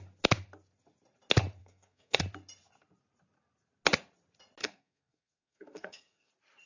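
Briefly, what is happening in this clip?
A pneumatic brad nailer firing nails into a pine frame corner.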